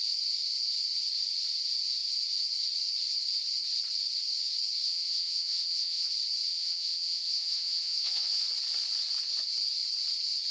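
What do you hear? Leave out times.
Cicadas singing in a continuous high-pitched buzzing chorus that holds steady throughout.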